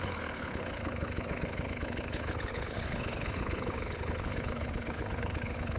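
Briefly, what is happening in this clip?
Two-stroke KTM 300 TPI enduro bike engine, revved up and down over and over in short blips.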